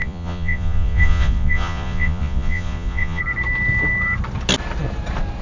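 Car's reverse parking sensor beeping about twice a second, quickening and then turning into one steady tone: the sign that the bumper is very close to the obstacle behind. A sharp click follows soon after, over the low running of the idling engine.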